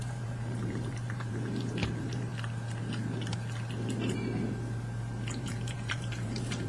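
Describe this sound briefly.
Badgers munching nuts.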